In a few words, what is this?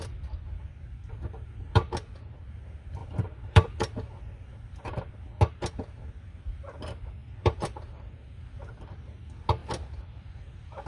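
hand pump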